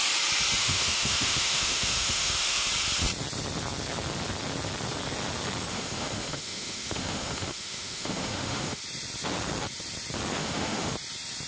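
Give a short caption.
An angle grinder with a thin cut-off disc cuts a groove around the metal splined shaft of a washing machine gearbox while the shaft is turned by hand.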